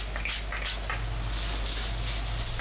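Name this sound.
spray bottle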